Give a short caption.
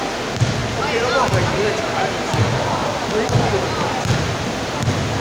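A basketball bouncing on an indoor court floor in irregular dribbles.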